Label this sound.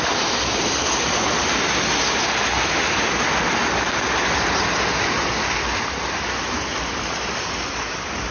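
sea waves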